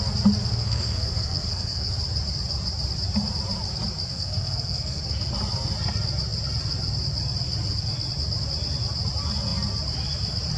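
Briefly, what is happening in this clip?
Cicadas buzzing in one high, unbroken drone.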